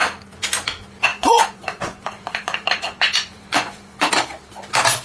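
Dishes and utensils clinking and knocking: about a dozen irregular sharp clicks in quick succession, with one brief louder pitched sound about a second in.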